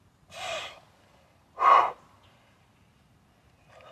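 A man breathing hard from the exertion of heavy one-arm kettlebell pressing: two loud, breathy gasps about a second apart, the second much louder.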